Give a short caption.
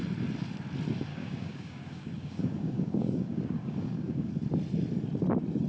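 Antonov An-2 biplane's radial engine and propeller running at low taxiing power with a steady rumble, with a few short thumps.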